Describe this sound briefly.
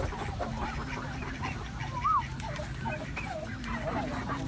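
A flock of domestic ducks and other farmyard fowl calling: many short, repeated calls.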